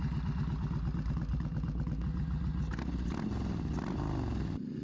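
Yamaha Bolt 950's air-cooled V-twin running through the shop's aftermarket exhaust with an even, pulsing idle beat. About three seconds in it is revved up and back down a few times, and the sound changes abruptly to a quieter engine just before the end.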